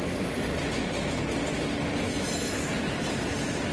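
J subway train running at speed on an elevated track, heard from inside the car: a steady rumble of wheels on rail, with a faint high wheel squeal about halfway through.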